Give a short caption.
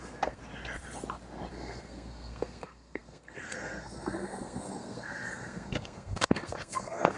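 Sharp knocks of a tennis ball on a hard court and against a racket strung for a kick serve.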